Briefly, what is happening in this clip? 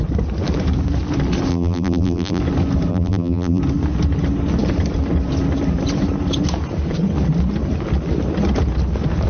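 Fat-tyre electric bike towing a two-wheeled dog trailer over packed snow: a steady rumble of tyres and frame with scattered knocks and rattles.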